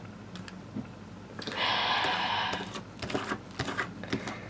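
A folded paper leaflet being handled on a table: a brief rustle about two seconds in, followed by a scatter of light clicks and taps.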